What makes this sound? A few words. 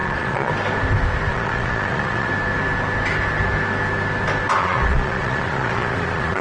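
aquarium pump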